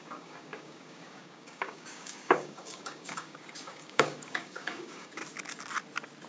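Sheets of paper rustling and shuffling close by, with scattered clicks and a few sharper knocks, the loudest about two and four seconds in.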